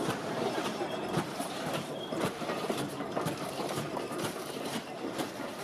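Replica of Richard Trevithick's 1801 Puffing Devil steam road locomotive running along the street: a steady rushing hiss of steam and machinery, broken by irregular clanks and knocks.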